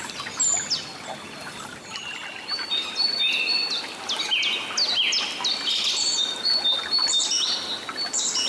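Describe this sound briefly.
Several small songbirds chirping and trilling over a steady soft background hiss.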